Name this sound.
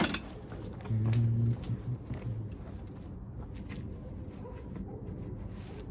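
handling clatter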